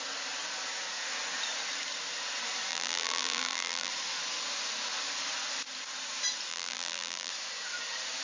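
Steady hiss, with a single light click about six seconds in.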